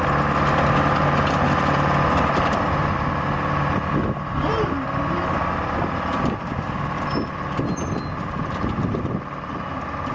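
Hein-Werner C12HD crawler excavator's engine running steadily as the machine turns, with scattered clanks and knocks over it.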